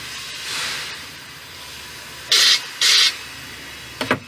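Aerosol shaving cream can spraying in two short hissing bursts about half a second apart, after a fainter hiss about half a second in. A single knock follows near the end.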